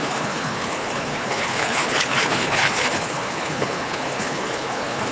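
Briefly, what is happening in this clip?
Stream water running steadily while gold is panned.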